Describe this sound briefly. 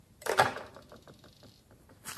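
Slime being kneaded, stretched and pressed by hand, giving irregular sticky crackles and pops.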